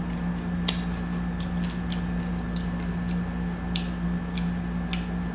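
Close-up eating sounds of someone chewing seafood: an irregular string of short clicks and smacks from the mouth, a few a second, over a steady low hum.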